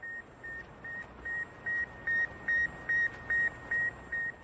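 Sputnik 1's radio beacon as heard on a receiver: a steady train of short, high beeps at one pitch, about two and a half a second, over a hiss of radio static.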